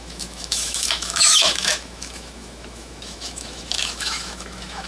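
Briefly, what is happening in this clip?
Ribbon being handled and unwound from its spool: a few short rustles and peeling sounds.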